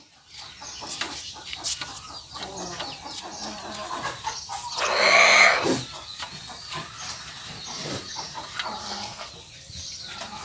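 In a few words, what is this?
birds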